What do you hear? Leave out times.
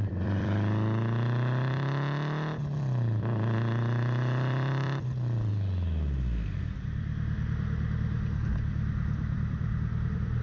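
Turbocharged Honda K20 four-cylinder heard at the exhaust tip through 3-inch piping and a KTuned turn-down muffler.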